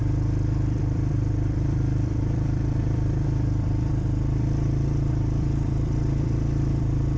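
Small off-road vehicle engine running steadily at a constant speed while dragging a shot hog.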